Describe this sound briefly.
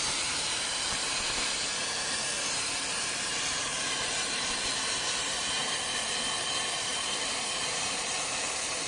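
Plasma torch of a CNC-6000P pipe-cutting machine cutting through a metal pipe: a steady hiss of the cutting arc.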